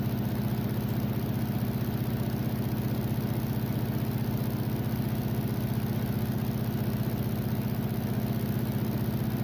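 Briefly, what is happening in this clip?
Washing machine running: a steady low motor hum over an even wash of noise, unchanging in pitch and level.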